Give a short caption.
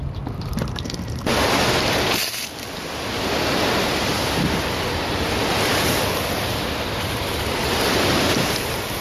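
Garden hose with a spray nozzle spraying water onto solar panels.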